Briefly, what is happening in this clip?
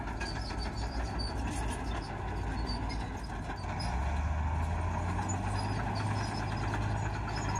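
Heavy diesel engine of an earthmoving machine running loudly and continuously. Its low engine note shifts several times.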